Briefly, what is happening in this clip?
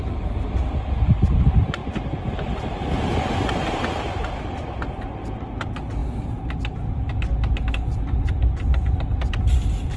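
Steady low rumble of a running vehicle.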